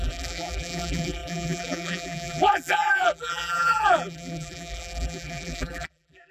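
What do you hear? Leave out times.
Boat engine and sea noise run steadily.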